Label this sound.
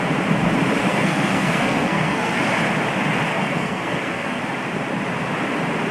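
ocean waves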